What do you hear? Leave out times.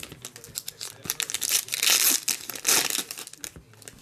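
Foil trading-card pack wrappers crinkling and tearing as packs are ripped open by hand and the empty wrappers tossed aside, in irregular bunches of rustles.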